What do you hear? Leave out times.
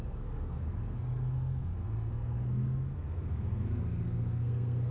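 City transit bus engine and drivetrain heard from inside the cabin: a low drone that rises and falls in pitch as the bus changes speed.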